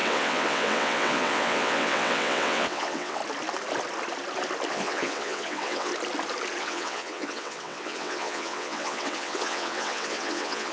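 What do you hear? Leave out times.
Creek and small waterfall water running steadily.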